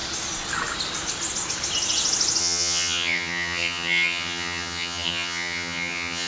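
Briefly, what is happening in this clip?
Recorded forest ambience with birdsong.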